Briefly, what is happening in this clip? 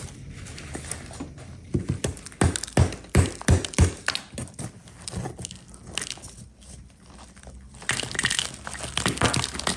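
A knife hacking at a hard baked mud crust.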